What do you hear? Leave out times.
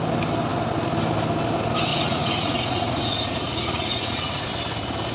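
Homemade engine-driven circular saw bench running with a steady hum.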